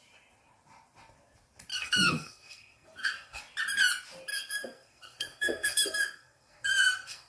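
Squeaker inside a plush elephant dog toy squeaking as a dog bites and chews it, in about six short bursts of rapid squeaks.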